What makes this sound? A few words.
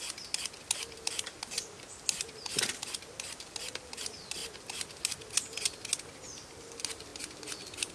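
vegetable peeler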